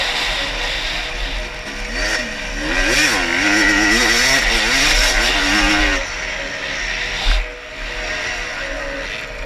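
Motocross dirt bike engine revving up and down under throttle while riding the track, its pitch repeatedly rising and falling, with a short thump about three-quarters of the way through.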